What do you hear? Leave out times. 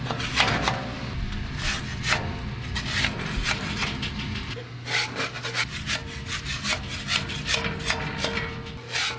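Flat metal spatula scraping and cutting a crisp sheet of scorched rice (nurungji) in a large steel pan.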